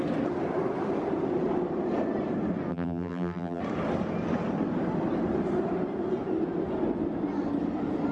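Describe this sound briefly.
Steel inverted roller coaster train running along its track.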